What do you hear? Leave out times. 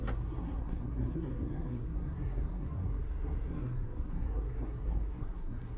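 Steady low rumble of a city bus's engine and running gear, heard from the driver's cab.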